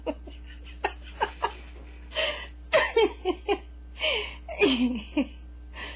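A person laughing in bursts, with breathy gasps and short chuckles between.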